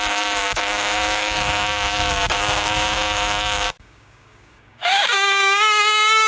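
Loud, harsh, distorted droning tone holding one pitch over a hiss. It cuts off suddenly about three and a half seconds in, and after a second of quiet a second distorted tone starts with a quick downward slide, then holds steady.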